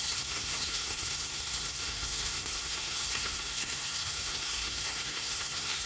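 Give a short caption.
Chopped onions sizzling in hot oil in a cast-iron kadhai, a steady frying hiss.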